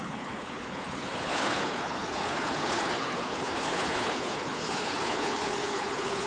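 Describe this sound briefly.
Tobu 20050 series electric train approaching through the subway tunnel and running into the platform. Its rumble grows steadily louder.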